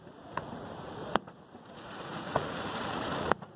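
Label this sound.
fireworks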